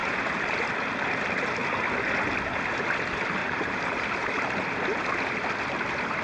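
Steady rush of water flowing into and between flooded rice paddies at rice-planting time.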